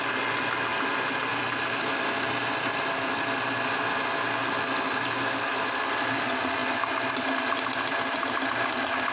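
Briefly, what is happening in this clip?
Meat grinder running with a steady, continuous mechanical whir while grinding chocolate bars.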